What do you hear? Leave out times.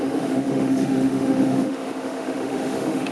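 Steam rotary snowplow Xrotd 9213 working through deep snow.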